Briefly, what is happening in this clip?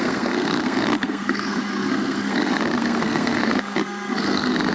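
Hand sanding with 400-grit paper on a kitchen knife's stainless steel bolster: a steady rasping scrape with short breaks between strokes, over a constant low hum.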